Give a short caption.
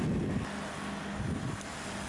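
Steady outdoor vehicle noise with a low rumble, mixed with wind buffeting the microphone.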